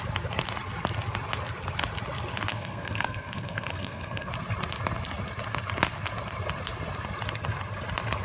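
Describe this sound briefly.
Wood campfire crackling.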